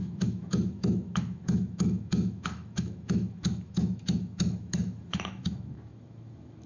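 Stone pestle pounding garlic, ginger and green chillies in a stone mortar: even knocks about three times a second that stop about five and a half seconds in.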